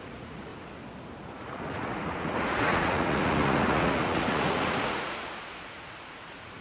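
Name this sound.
ocean waves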